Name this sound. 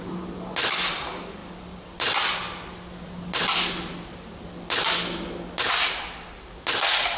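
air pistol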